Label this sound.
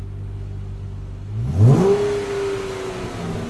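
car exhaust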